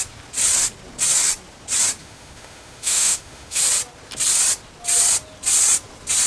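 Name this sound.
spray can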